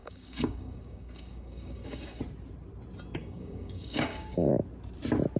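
Kitchen knife cutting apple slices on a bamboo cutting board: a few slow, separate cuts, each ending in a knock of the blade on the wood. The loudest knocks come about three and a half seconds in and again near the end.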